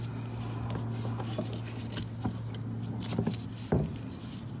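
Small metallic clicks and scrapes of gloved hands working a C clip onto the parking-brake lever pin of a drum brake shoe, with one sharp click about four seconds in. A steady low hum runs underneath and stops at that click.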